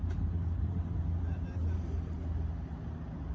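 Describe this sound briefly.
Road traffic with a vehicle engine running nearby: a low, steady rumble.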